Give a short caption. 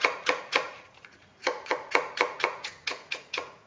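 Kitchen knife chopping a Japanese long onion (naganegi) on a wooden cutting board into a coarse mince.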